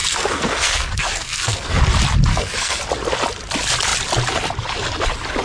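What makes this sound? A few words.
footsteps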